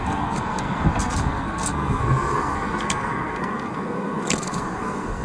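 Steady hum of road traffic, with scattered small clicks and handling noises, and a low rumble near the end.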